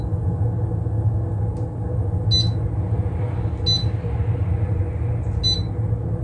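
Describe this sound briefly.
Skutt GlassMaster kiln controller keypad beeping as keys are pressed to enter a firing schedule.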